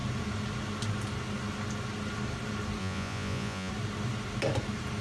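Steady low hum of a kitchen appliance or fan, with a single sharp knock about four and a half seconds in.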